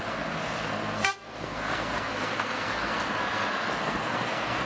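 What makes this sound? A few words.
truck exhaust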